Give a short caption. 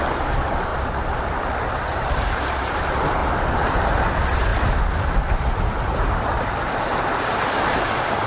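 Ocean surf.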